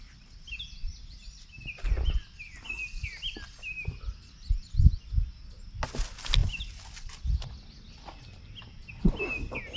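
Footsteps and branches brushing past as someone pushes through dense undergrowth, with a loud rustle of leaves and twigs about six seconds in. Small birds chirp repeatedly throughout.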